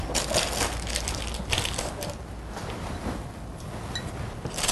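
Serrated knife sawing through a slab of baked oat-and-seed muesli bar on baking paper: a few short, faint crunching scrapes.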